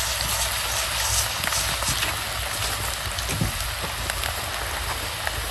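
Glowing wood coals in a fire pit crackling, a steady hiss dotted with scattered small ticks and pops.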